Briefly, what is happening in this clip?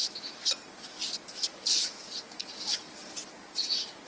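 Silicone spatula scraping and mashing softened butter and granulated sugar against a glass bowl.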